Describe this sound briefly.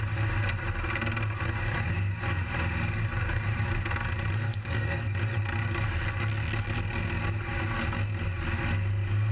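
BMW GS adventure motorcycle's engine running under varying throttle on a dirt track, picked up close by a camera mounted on the bike, with a steady low drone that rises and falls and a couple of brief knocks from the rough ground.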